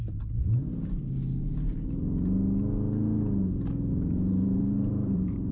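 Dodge Charger Scat Pack's 392 (6.4-litre) HEMI V8 accelerating away, heard from inside the cabin: the engine note climbs, drops twice as the automatic gearbox upshifts, then holds steady.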